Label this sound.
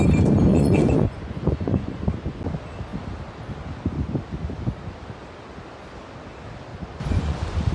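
horse bells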